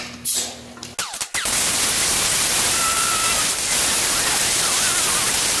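Electric arc welding on steel angle iron: a sharp click about half a second in, then a steady crackling hiss of the arc from about a second in, broken briefly partway through.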